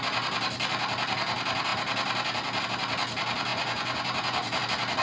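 P-SB7 spirit box sweeping through radio stations: a steady hiss of radio static chopped into a rapid, even pulse as it jumps from station to station.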